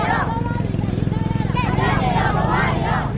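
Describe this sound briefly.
A crowd of men, women and children chanting protest slogans together in waves of shouted voices. A low steady engine runs underneath.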